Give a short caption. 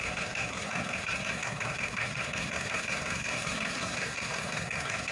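Diesel engine of a small old Deutz tractor running steadily with an even, rapid beat, driving its cable winch under load as it pulls a hilling plough through the soil.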